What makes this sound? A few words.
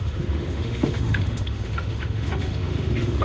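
engine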